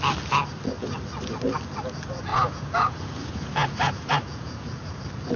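Geese honking: short honks, mostly in quick pairs or threes, repeating several times.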